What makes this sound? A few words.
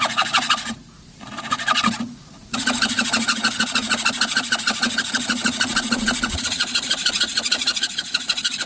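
hand saw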